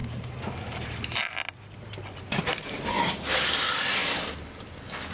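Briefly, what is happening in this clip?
An elephant rubbing and pressing against an open safari vehicle: scraping and rustling with a few sharp knocks, over a low steady hum.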